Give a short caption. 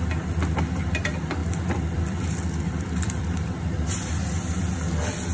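Egg-soaked bread slices sizzling as they fry in a nonstick pan, with occasional short scrapes and taps of a spatula against the pan, over a steady low hum.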